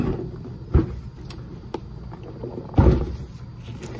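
Hard plastic toy-car carrying case being handled and set down on a table: a few short knocks and thumps, the heaviest about three seconds in.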